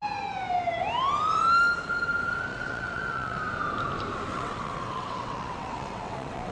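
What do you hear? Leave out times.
Emergency vehicle siren wailing over steady city traffic noise: it cuts in suddenly, dips, climbs sharply to a high note and holds.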